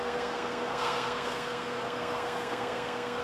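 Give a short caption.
Steady fan-like machine noise, an even whirring hiss with a constant hum tone.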